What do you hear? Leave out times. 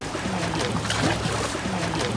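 Water sloshing and lapping against a boat, with a steady low hum underneath.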